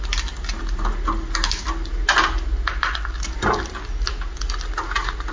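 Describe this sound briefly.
Cockatiels pecking at a seed stick and the loose seed under it: an irregular run of small, sharp beak clicks and seed-cracking taps.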